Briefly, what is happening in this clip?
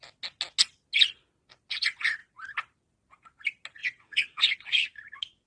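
Budgerigar chirping and chattering.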